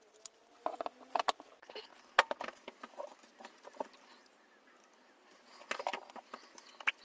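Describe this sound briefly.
Parts of an old hand drill being handled and set down on a workbench.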